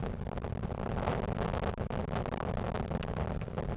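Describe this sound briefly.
Blizzard wind buffeting the camera microphone: a steady low rumble that swells and dips in gusts.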